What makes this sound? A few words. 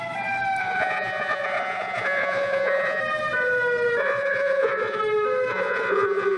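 tornado siren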